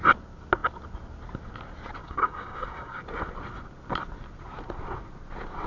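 Irregular scratchy rustling and short clicks close to the microphone: handling noise from fingers and fabric rubbing on the camera.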